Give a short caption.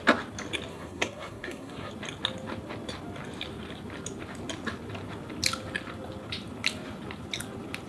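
Close-up eating sounds: chewing and mouth sounds of soft food, with frequent light clicks of chopsticks and a spoon against a bowl and pot.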